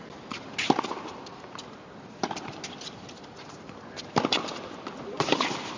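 Tennis ball struck by rackets and bouncing on a hard court, several sharp pocks a second or more apart.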